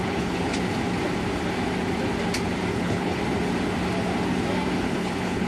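ATR 72 turboprop engine and its six-bladed propeller running on the ground, heard from inside the cabin as a steady drone with a constant low hum.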